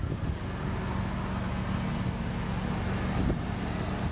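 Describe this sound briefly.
Steady low hum of a vehicle engine idling, with an even rushing noise over it.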